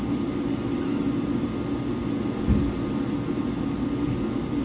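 Steady low mechanical hum of background noise, with a single soft low thump a little past halfway through.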